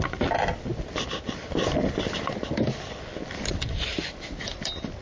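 Scattered knocks and clicks of handling and movement in a fishing boat, a few sharper ones standing out.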